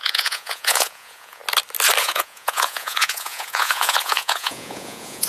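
A knife slicing through the packing tape along a cardboard box's seam, then the flaps being pulled open: a run of short, irregular scratchy rasps that stop about three quarters of the way through.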